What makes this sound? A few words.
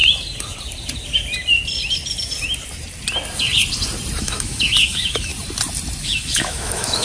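stick tapping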